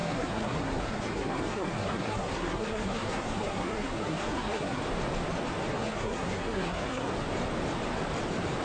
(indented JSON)
{
  "title": "Lithuania, Uzpaliai, turbine at hydro power plant - turbine at hydro power plant",
  "date": "2012-03-29 16:15:00",
  "description": "turbine and falling water at the hydro power plant dam",
  "latitude": "55.65",
  "longitude": "25.58",
  "altitude": "89",
  "timezone": "Europe/Vilnius"
}